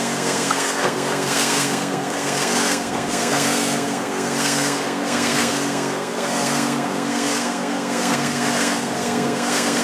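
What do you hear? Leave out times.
A small motorboat's engine running steadily, with water rushing and splashing along the hull in repeated surges.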